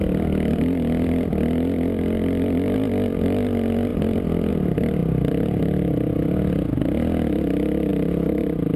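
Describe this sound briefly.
Dirt bike engine running under load on a rough trail.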